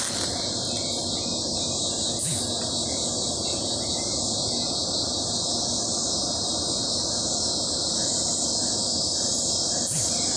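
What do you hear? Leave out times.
Cicadas droning in a continuous high, even buzz.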